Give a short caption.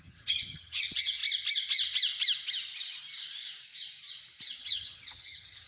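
Birds calling.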